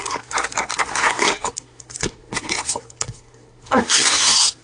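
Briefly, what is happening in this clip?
Upper Deck hockey card pack wrappers being torn open and crinkled.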